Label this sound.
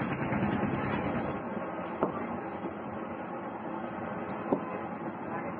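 motorcycle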